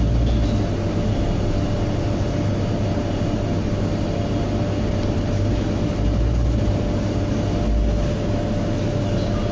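Steady hum of kitchen machinery with a faint steady tone through it, broken by four brief low rumbles of handling noise as the cake turntable is turned by hand.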